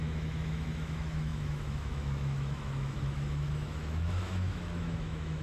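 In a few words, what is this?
engine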